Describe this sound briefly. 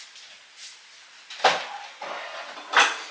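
A series of sudden knocks and clunks, about eight in irregular clusters.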